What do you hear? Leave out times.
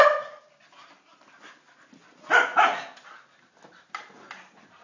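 Small dogs play-fighting: a rough growl.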